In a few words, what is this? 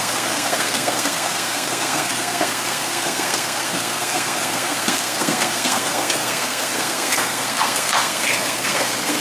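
hamster bedding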